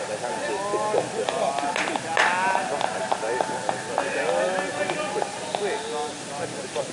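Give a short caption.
Distant, indistinct voices talking and calling, broken by three sharp knocks.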